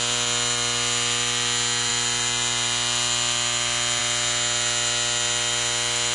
neon light thin buzz nice balanced
recorded with Sony PCM-D50, Tascam DAP1 DAT with AT835 stereo mic, or Zoom H2
balanced, buzz, light, neon, nice, thin